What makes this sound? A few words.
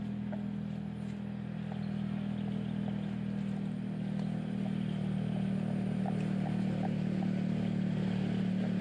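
engine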